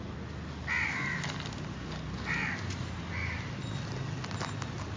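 Three short, high animal cries, about a second in, at two and a half seconds and near three and a half seconds, over a steady low hum.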